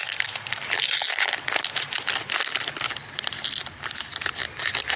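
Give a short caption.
A foil Pokémon booster pack being crinkled and torn open by hand.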